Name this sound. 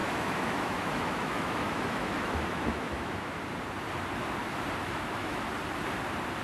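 waterfall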